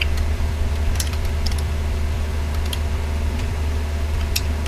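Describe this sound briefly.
Typing on a computer keyboard: irregular runs of keystroke clicks.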